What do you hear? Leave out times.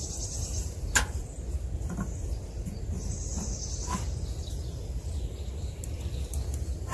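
Sharp clicks and knocks at a small wood-burning tent stove as its door and fire are tended.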